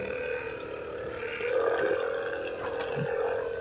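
Handheld percussion massage gun running on its lowest speed setting: a steady motor hum.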